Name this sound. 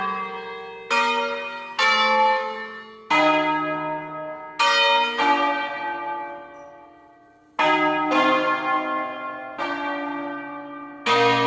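church bells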